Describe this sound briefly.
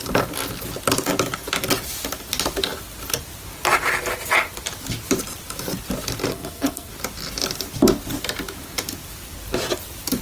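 Light scratching and small clicks of a plastic loom hook and rubber bands being worked over the pegs of a Rainbow Loom.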